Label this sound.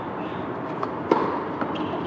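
tennis ball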